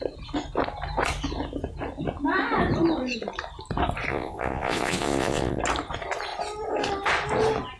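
Close-miked wet chewing and lip smacking of a hand-fed mouthful of fatty pork and rice, a dense run of sharp smacks and clicks that is busiest in the second half.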